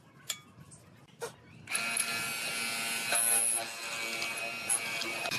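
Hollow-chisel mortising machine's electric motor switching on about one and a half seconds in and running with a steady whine. Before it, a couple of light clicks as the workpiece is set in the clamp.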